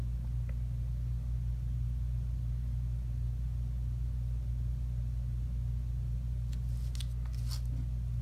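Steady low hum, with a few brief dry scrapes of paper being slid and turned across a wooden tabletop near the end.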